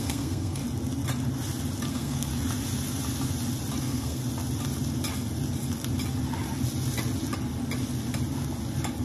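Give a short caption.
Fried rice sizzling in fat on a flat teppanyaki griddle, with metal spatulas scraping and tapping against the hot plate as the rice is spread and gathered, giving a steady hiss broken by frequent short clicks.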